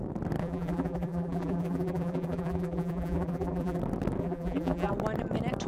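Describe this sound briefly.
Space Launch System rocket in ascent, its four RS-25 core-stage engines and two solid rocket boosters firing.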